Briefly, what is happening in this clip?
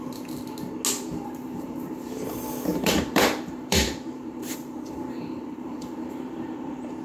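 Steady low room hum with a few sharp plastic clicks.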